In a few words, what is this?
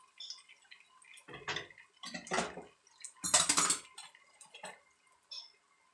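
frying food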